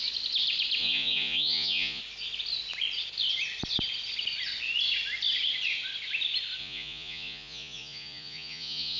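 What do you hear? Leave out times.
Songbirds singing in a dense chorus of chirps and trills that swells and fades in waves, over a steady low hum.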